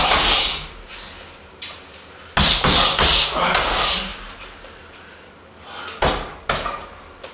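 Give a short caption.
Hand and foot strikes landing on a hanging heavy bag: sharp thuds in quick groups of two to four.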